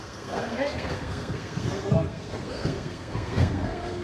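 Radio-controlled stock trucks running around an indoor race track under people talking, with two heavy thumps, about two seconds in and again near the end.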